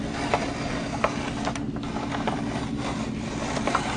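Hand-cranked Paderno three-blade spiralizer turning, its plastic crank and gearing rattling with scattered light clicks as the blade cuts a peeled cucumber into spiral noodles.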